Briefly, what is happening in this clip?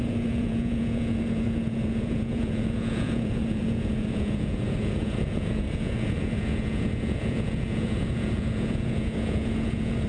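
Kymco Quannon 125 motorcycle's single-cylinder engine running at road speed under heavy wind rush on the helmet-mounted microphone. The engine note drifts slightly lower.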